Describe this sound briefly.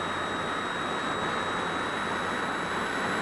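Steady rush of air over a wing-mounted onboard camera on an RC glider in flight, with a thin high whine held at one pitch.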